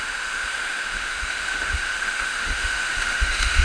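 White water rushing and churning around a kayak, heard close up, with low thumps of buffeting on the microphone that grow stronger near the end. A steady high-pitched tone runs underneath.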